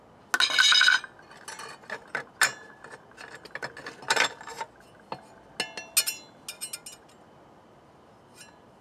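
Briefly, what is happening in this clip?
Metal clutch parts of a BMW K75 clinking and clanking against each other as they are handled in the clutch housing.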